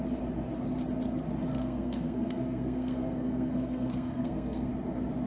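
Long fingernails scratching through the hair of a scalp with dandruff, making short crisp scratches about two or three times a second, over a steady low hum.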